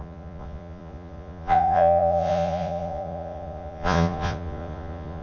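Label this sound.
doorbell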